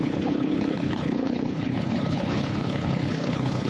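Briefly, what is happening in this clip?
Dirt-bike engines running under way at road speed.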